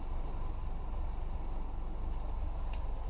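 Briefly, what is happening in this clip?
Cab noise of a Caio Apache Vip 2 city bus under way in heavy rain: the engine runs steadily under a constant hiss of rain and wet tyres, with the bus body rattling and creaking.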